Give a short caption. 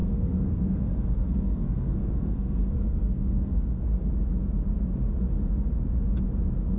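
A 2004 Honda Accord moving slowly, heard from inside the cabin.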